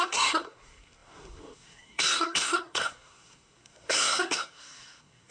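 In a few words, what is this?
cough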